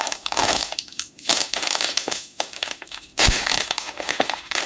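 Plastic candy wrapper crinkling and being torn open by hand, with irregular crackles and one sharp snap about three and a half seconds in.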